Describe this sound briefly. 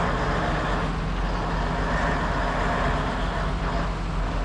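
Bell B40B articulated haul truck's diesel engine idling steadily and loud, with a few short hisses over it.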